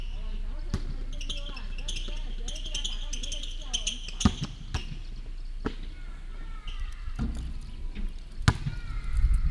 文林國中文隆分部, Tongluo Township - Small village
Outside the school, traffic sound, play basketball, Small village, Binaural recordings, Sony PCM D100+ Soundman OKM II